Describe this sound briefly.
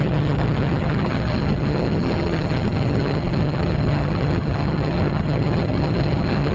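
Octocopter's electric motors and propellers running steadily, recorded on the craft itself, with a faint high whine and wind rushing over the microphone.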